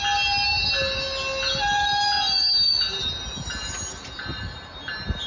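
GO Transit bilevel passenger coaches rolling past over steel rails. The wheels squeal in high steady tones that come and go and change pitch in the first few seconds, over a rumble with uneven knocks from the wheels. One sharp knock comes about five seconds in.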